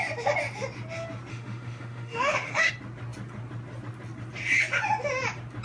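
Baby laughing in short, high, squealing bursts, about four of them roughly two seconds apart.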